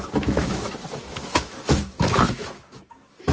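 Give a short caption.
Plastic wrapping crinkling and cardboard rustling as a wrapped package is lifted out of its box and handled, with several sharper crackles and knocks.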